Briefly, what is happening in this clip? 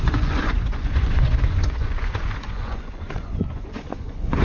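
Wind rumble on an action camera's microphone with tyre and trail noise from a mountain bike riding down a trail at speed.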